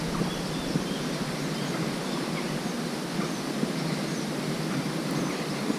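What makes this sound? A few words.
ambience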